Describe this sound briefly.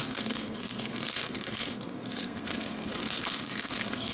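Plastic shrink-wrap being peeled and torn off a new DVD case, crinkling and crackling in uneven spells, with scattered sharp clicks from the plastic case being handled.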